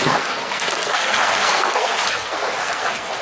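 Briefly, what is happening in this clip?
Lake water gently lapping and trickling: a soft, steady wash with many small splashy flickers and gentle swells.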